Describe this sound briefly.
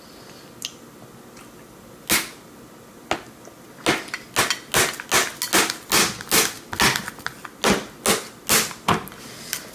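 A baby's plastic spoon banging on a high chair's plastic tray. A few single knocks come first.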